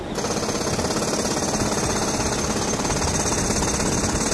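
Jet engines of a taxiing Boeing 767-300F freighter heard from a distance: a steady rumble with a rapid flutter, joined by a hiss that comes in suddenly about a third of a second in.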